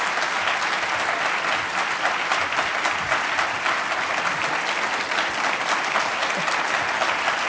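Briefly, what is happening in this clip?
Large audience applauding steadily, a dense even clapping that holds at one level.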